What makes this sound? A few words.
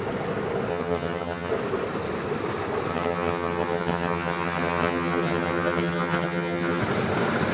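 river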